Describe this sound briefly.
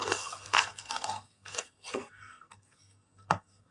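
Cardboard laptop box being opened by hand: short scrapes and rustles of the cardboard lid and packing.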